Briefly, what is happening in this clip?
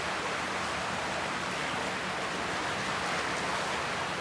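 Steady wash of waves and wind noise from the water, with a faint low steady hum underneath.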